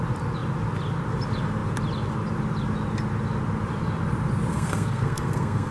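Outdoor trackside ambience: a steady low rumble with small birds chirping faintly now and then and a few sharp ticks.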